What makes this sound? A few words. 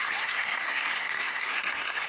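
applause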